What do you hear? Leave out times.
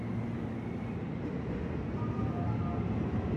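ITX-Cheongchun electric multiple unit pulling into the station and rolling past the platform close by, wheels running on the rails.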